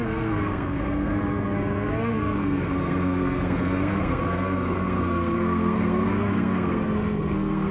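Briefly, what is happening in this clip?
Polaris Switchback Assault 850 snowmobile's two-stroke twin engine running under the rider.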